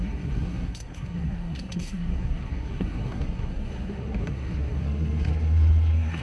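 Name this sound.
tools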